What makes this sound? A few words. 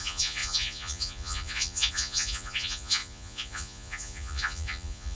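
dripping water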